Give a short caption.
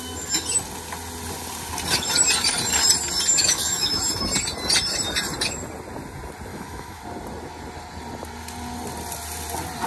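Cat 320 tracked excavator clearing brush: its diesel engine runs under load with a steady low hum.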